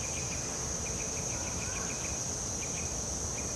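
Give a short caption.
Autumn insects: a steady high-pitched drone with crickets chirping over it in rapid pulsed runs.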